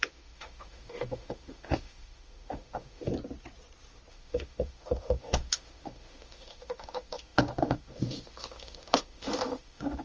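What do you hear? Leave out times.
Irregular light clicks, taps and short scrapes of stiff 3.5 mm craft wire being pried apart with flat-nose pliers, the wires knocking against each other and the pliers.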